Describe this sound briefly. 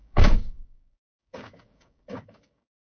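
Rustling and handling of objects.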